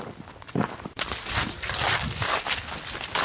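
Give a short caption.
Footsteps crunching through dry fallen leaves on a dirt path.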